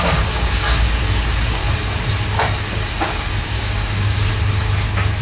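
A steady low hum with a hiss over it, with a few light clicks and knocks from things being handled.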